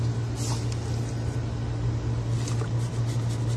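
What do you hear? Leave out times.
A steady low machine hum, with a few short scrapes and taps as wet cement mortar is packed by hand around a PVC drain pipe joint.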